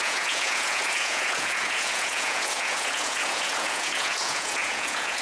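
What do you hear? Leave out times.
An audience of schoolchildren clapping.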